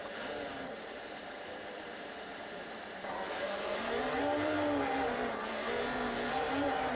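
Bus engine heard from inside the bus, running steadily, then speeding up about halfway through. Its pitch rises and falls twice as the bus accelerates through the gears.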